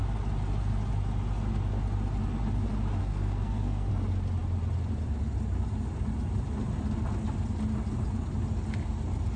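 Cessna 150's four-cylinder Continental O-200 engine and propeller running at low power, heard from inside the cabin as a steady drone. Its note shifts a little about halfway through.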